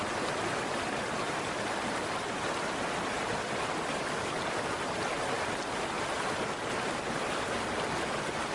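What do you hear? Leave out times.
Steady rushing noise of heavy rain and wind while riding a scooter.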